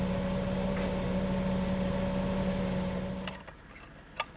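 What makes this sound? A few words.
truck engine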